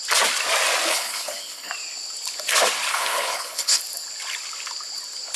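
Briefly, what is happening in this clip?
Insects whine steadily, with a few faint bird chirps.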